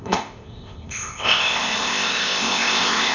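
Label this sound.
leaf blower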